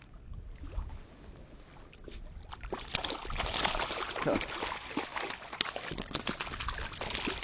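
Water splashing and sloshing close by, starting about two and a half seconds in and going on busily with many small crackling splashes: a hooked rainbow trout thrashing at the surface as it is brought in to the bank.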